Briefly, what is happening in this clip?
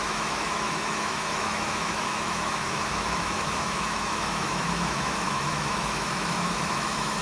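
Hot air rework gun blowing steadily, an even rushing hiss with a constant hum under it, as it heats the board to solder a replacement RAM power-supply chip.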